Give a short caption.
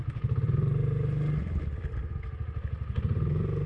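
Dirt bike engine running, its revs rising and falling again and again, with occasional knocks and rattles.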